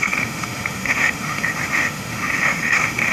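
Irregular scratchy crackling and clicking picked up by an underwater camera beneath lake ice, coming in uneven bursts.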